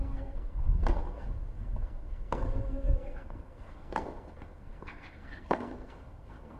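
Tennis rally: five racket strikes on the ball about one and a half seconds apart, with a player's short grunt after two of the shots.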